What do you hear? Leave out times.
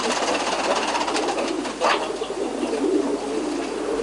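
Several domestic fancy pigeons cooing, their low coos overlapping without a break.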